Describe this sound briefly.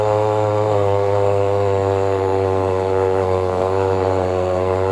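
Vintage 68cc Lombard two-stroke chainsaw held at full throttle while cutting down through a large log round.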